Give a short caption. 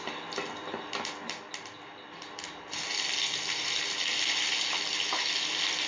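Mustard seeds popping and crackling in hot oil in a kadai.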